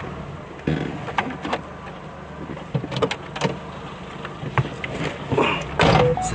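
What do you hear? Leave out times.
Car running at low speed, heard from inside the cabin, with scattered clicks and knocks.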